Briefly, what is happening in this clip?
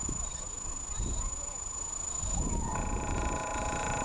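Radio-controlled model boat's onboard electric motor whining in long bursts.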